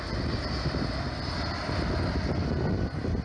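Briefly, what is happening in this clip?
Jet airliner climbing out after takeoff.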